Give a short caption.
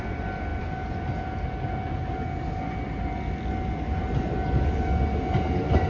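Kintetsu electric commuter train running through a level crossing, wheels clacking over the rail joints, while the crossing's warning bell rings without a break.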